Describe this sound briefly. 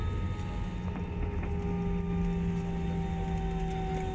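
Airliner's landing rollout heard from inside the cabin: a loud, steady rumble of the wheels and engines on the runway.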